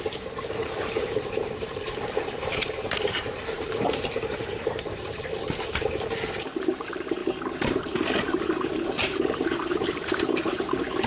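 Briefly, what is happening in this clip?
Water running or splashing.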